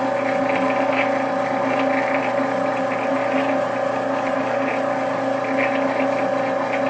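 Arcobaleno AEX18 pasta extruder running steadily in knead mode: a constant motor hum with a few steady tones as its stainless steel mixing shaft churns semolina that is taking up water.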